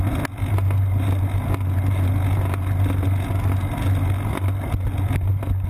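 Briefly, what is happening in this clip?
Wind and road vibration on a seat-post-mounted GoPro Hero 2 on a moving bicycle: a loud, steady low rumble with a hiss over it.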